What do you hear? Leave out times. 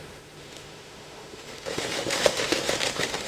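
Close-up mouth sounds of eating and drinking. First come a few short sharp crunches.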